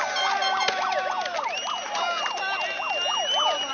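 A siren-like wail that sweeps rapidly up and down in pitch, several overlapping, about three or four times a second. A steady high whistle joins about halfway through.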